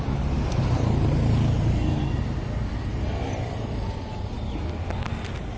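Road traffic rumbling, swelling about a second or two in as a vehicle passes, with a few faint metallic clicks from spanners on the scooter's wheel hub.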